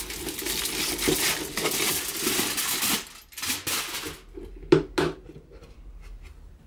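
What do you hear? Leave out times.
Hands working with a plastic tub used as a hydrogen peroxide bath for whitening plastic parts.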